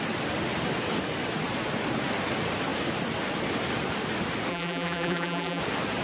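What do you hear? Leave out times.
Loud, steady rushing of a muddy flash flood pouring fast down a street, an even wash of churning water with no let-up.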